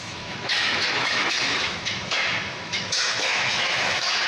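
Clatter and knocks of an aluminium scaffold tower being put up: a dense run of knocks and metal rattles, much louder from about half a second in.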